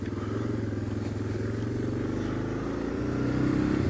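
Motorcycle engine running under the rider as the bike gets under way: its pitch rises steadily over the last couple of seconds, then drops near the end.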